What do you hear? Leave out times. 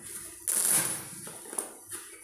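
Irregular short scuffing and rustling noises.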